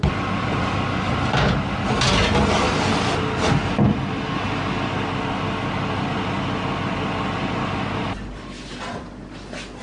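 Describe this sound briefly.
Kitchen cooking sounds: pots, pans and utensils clinking and knocking over a steady hum.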